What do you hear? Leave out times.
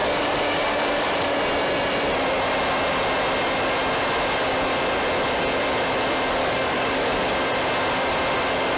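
Onboard sound of a Wing Wing Z-84 flying wing in flight: its electric pusher motor and propeller give a steady whine over a heavy rush of wind noise.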